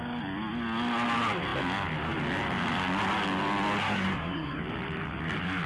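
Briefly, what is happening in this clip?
Several MX2-class motocross bikes racing past one after another, their engines revving up and down and overlapping.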